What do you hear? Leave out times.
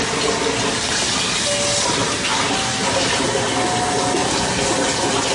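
Steady rush of water running from a kitchen tap.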